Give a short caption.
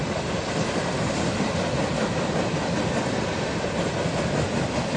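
Freight train cars rolling past at close range: a string of empty steel flatcars, with the steady noise of steel wheels on rail and a clickety-clack over the rail joints.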